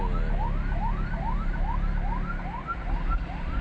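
Emergency siren wailing in short rising whoops, about three a second, heard from inside a moving car over the steady low rumble of road and engine.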